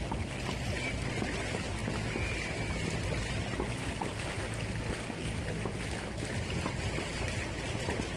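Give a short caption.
Tennis rally on a clay court: several sharp pops of racket strikes on the ball at irregular intervals, over a steady rushing noise.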